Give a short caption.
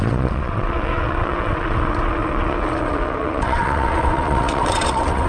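Rad Power electric bike's hub motor whining as it rides along, its pitch climbing as the bike speeds up and sliding down as it slows, over heavy wind noise on the microphone. A few short clicks and rattles come through along the way.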